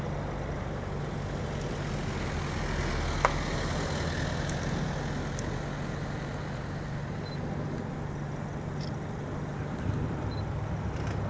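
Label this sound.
jet aircraft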